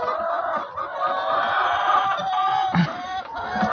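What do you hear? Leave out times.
A large flock of white laying hens clucking together in a steady, dense din of overlapping calls, with a few light knocks.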